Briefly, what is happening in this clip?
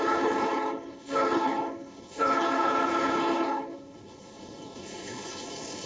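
Locomotive air horn sounding a chord in three blasts, long, short, long, pulled from the cab by its cord, over the steady running of the locomotive.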